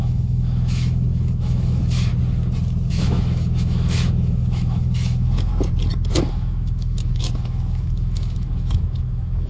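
Four-wheel drive's engine idling with a steady low hum. Over it come crunching scrapes in soft sand about once a second, then sharp metallic clicks later on as a ratchet strap buckle is worked loose.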